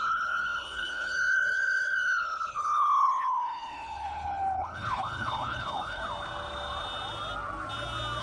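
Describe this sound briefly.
Several vehicle sirens of a passing convoy sounding together, long rising-and-falling wails broken by stretches of fast yelping, over the low rumble of engines going by.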